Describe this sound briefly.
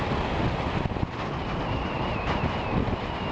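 Buick Regal T-Type driving along a street, heard from a camera mounted outside on the car's flank. Wind rushes over the microphone on top of steady engine and tyre-on-road noise.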